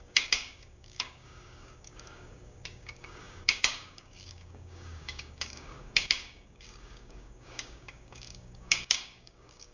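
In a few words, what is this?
ratchet wrench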